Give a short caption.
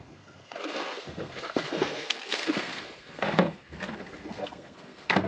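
Sea water splashing and sloshing against a small boat's hull in uneven surges, with two sharp knocks late on.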